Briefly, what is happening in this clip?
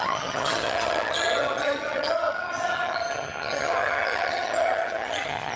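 Live game sound of a basketball being dribbled on a hardwood gym floor, with short sharp strikes throughout, under the steady voices of players and spectators in the gymnasium.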